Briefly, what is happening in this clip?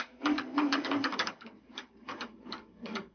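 A rapid, irregular run of sharp mechanical clicks as the ProtoTRAK RLX lathe's threading tool is hand-jogged up to the existing thread.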